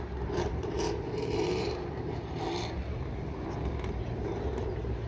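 Car engines running on the race track, their pitch wavering up and down, over a steady low rumble and grandstand crowd noise.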